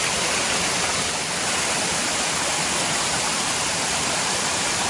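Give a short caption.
The 70-metre Sendan Todoroki waterfall.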